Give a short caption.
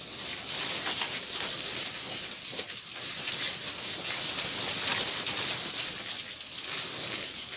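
Storm wind buffeting a pop-up camper.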